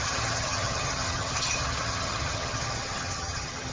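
Soffritto sizzling in a frying pan with a splash of white wine just added, as a steady hiss over a low hum, with one brief clink about one and a half seconds in.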